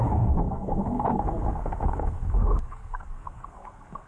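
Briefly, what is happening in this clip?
Underwater sound of a scuba diver's regulator breathing, with bubbling and small clicks.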